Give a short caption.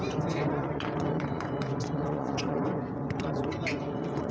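Frontón ball being struck and smacking off the concrete front wall.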